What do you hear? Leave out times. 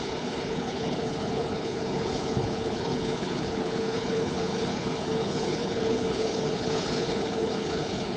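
Jet airliner engines running at steady power: a loud, even roar with a constant hum that holds the same pitch throughout.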